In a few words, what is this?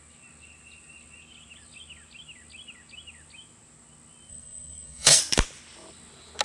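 air rifle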